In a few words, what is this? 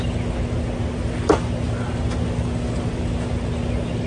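thrown knife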